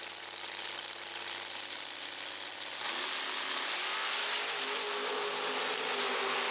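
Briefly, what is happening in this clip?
Two drag-racing cars' engines running at the starting line.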